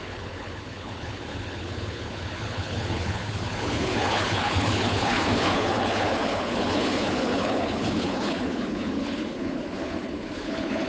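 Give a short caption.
A Boeing 787-8's Rolls-Royce Trent 1000 turbofans running at takeoff thrust as the airliner accelerates down the runway.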